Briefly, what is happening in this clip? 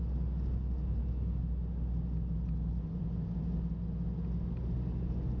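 Low road and engine rumble of a car driving, heard from inside the cabin.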